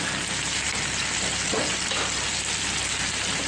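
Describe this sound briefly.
Diced tomatoes sizzling steadily in hot oil in a nonstick frying pan as they are stirred, with scattered clicks of the utensil against the pan.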